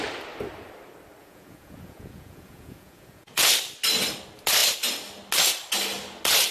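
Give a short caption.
Gunshots at a shooting range. There are two single shots early on.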